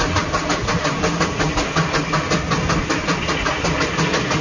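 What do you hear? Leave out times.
George White steam engine running belted to a sawmill, its exhaust chuffing in a quick, even beat, with a steady low hum underneath.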